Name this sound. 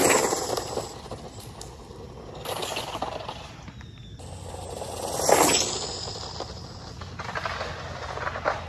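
RC car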